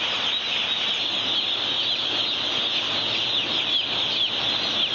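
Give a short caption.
Hundreds of day-old broiler chicks peeping all at once, a dense, unbroken chorus of high chirps.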